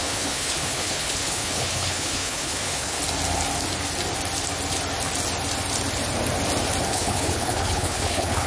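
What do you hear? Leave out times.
Heavy rain pouring down in a steady, dense hiss.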